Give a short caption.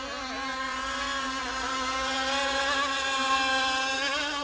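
A gasoline-powered radio-controlled racing boat's small two-stroke engine runs at high revs in a steady, high whine.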